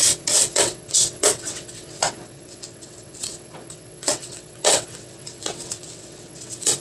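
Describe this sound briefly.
Metal kitchen tongs clicking and scraping against ceramic plates in irregular sharp taps as fried banana slices are turned in sugar. A faint steady hum runs underneath.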